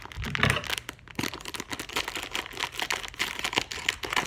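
A clear plastic bag crinkling and rustling as it is handled and cut open with scissors, in irregular crackly bursts.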